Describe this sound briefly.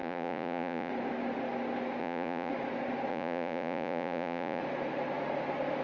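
JR Kyushu 103 series 1500 electric train's traction motors and gearing whining under running noise, heard from inside the motor car as the train accelerates. The whine rises slowly in pitch.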